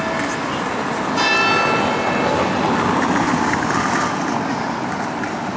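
A church bell ringing: an earlier stroke dies away at the start, and a fresh stroke about a second in rings out and fades over about a second, over steady street background noise.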